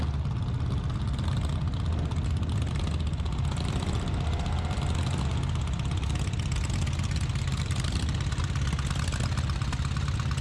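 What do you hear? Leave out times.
Motorcycle engines running at low speed and idling in a slow-moving group of bikes, a steady low engine note with no break.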